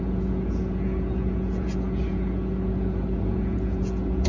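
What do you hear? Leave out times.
Whirlpool refrigerator running, its fan giving a steady hum, with a few light clicks as the temperature-setting button on its control panel is pressed.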